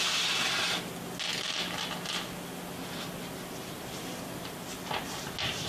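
A gloved hand rustles across a wooden workbench for about a second. Then come two clusters of light clicks and taps as small steel parts, a pipe cutter's cutting wheels and a washer, are set down and slid on the wood.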